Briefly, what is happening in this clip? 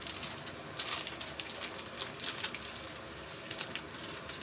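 Crinkling and rustling of plastic packaging being handled, in short irregular spurts.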